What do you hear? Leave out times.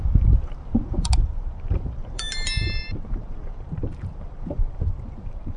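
Small boat on the water: irregular low thumps of water against the hull and wind on the microphone, with no engine running.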